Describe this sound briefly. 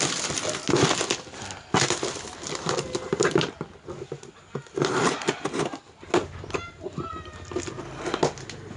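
Scissors snipping and cutting packing tape on a cardboard box, with crinkling and tearing of the paper and plastic wrapping: irregular sharp clicks and rustles.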